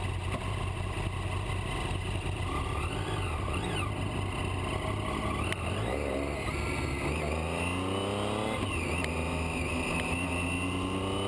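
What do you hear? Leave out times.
Vehicle engine heard from an onboard camera, pulling up through the gears: the pitch climbs, drops at each shift and climbs again, holds steadier for a while.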